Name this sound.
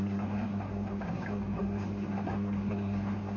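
washing machine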